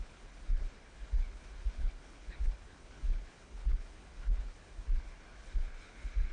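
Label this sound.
footsteps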